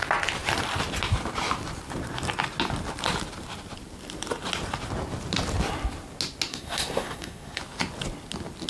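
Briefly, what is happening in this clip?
Handling noise from fitting hardware into a neoprene foot strap: rustling of the strap and irregular small clicks and taps of a metal screw, washers and a screwdriver.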